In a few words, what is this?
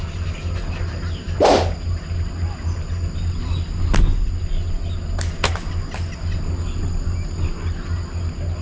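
slingshot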